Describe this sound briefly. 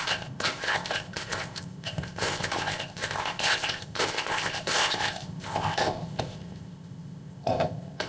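Frozen blueberries clattering into a clear plastic blender cup from a plastic tub, in two long spells of dense rattling.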